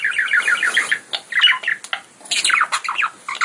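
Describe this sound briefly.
Male budgerigar warbling and chattering in quick runs of notes, with short pauses between bursts.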